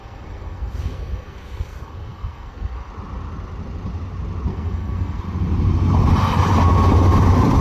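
A Northern Ireland Railways diesel multiple unit approaching and running over a level crossing: a low rumble that grows over about six seconds into a loud run of engine and wheels on rail, with a steady whine on top.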